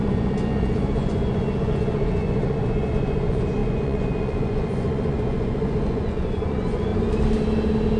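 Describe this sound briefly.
Neoplan N4516 Centroliner Evolution city bus heard from on board: the engine runs with a steady hum.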